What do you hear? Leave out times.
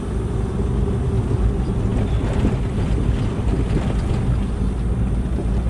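Vehicle engine running with a steady low rumble at slow speed in heavy traffic on a narrow road.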